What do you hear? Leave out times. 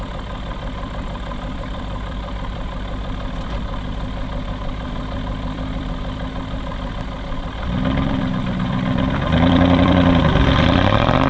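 Exhaust of a 2009 Aston Martin V8 Vantage's 4.7-litre V8, recorded right at the tailpipe.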